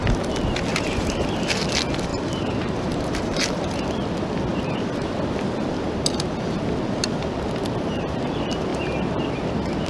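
Sticks and a knife prodding and peeling open a foil parcel of trout in hot ashes: a few light clicks, scrapes and foil crinkles, scattered through. Under them a steady outdoor rushing noise, with faint bird chirps.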